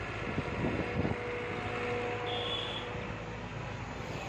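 Sumitomo hydraulic crawler excavator working: its diesel engine runs steadily with a hydraulic hum, and several knocks and clanks come from the bucket and boom about half a second in.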